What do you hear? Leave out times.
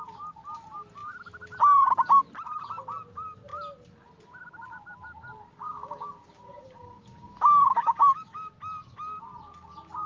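Zebra dove (perkutut) cooing in runs of quick staccato notes.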